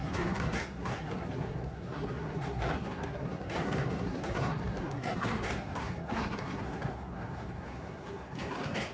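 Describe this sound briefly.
Steel nut blanks clinking irregularly as they are handled and dropped into metal pans, over a steady hum of workshop machinery.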